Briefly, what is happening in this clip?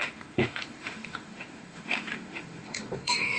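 A person chewing and eating chicken soup.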